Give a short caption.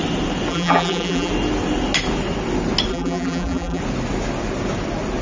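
A few sharp metallic clicks and clinks of a screwdriver prying at the retaining lock of a car AC blower motor.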